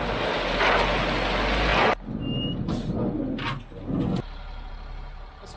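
Crushed stone pouring out of a Ford F-750 dump truck's raised bed, a loud steady rush over a low engine rumble, which cuts off abruptly about two seconds in. A few quieter knocks follow.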